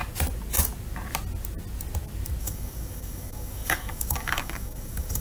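Typing on a computer keyboard: scattered, irregular keystrokes, the loudest about half a second in, with a quick run of keys about three and a half seconds in.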